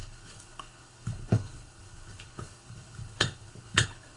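Screwdriver tip clicking against the small metal fitting on a Garrard phonograph motor's drive shaft as the striker is worked loose: several separate sharp clicks a second or so apart.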